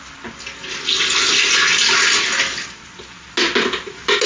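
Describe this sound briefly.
Knocks, clatter and pouring as ingredients are tipped from a plastic bowl into the stainless-steel bowl of a spiral dough mixer.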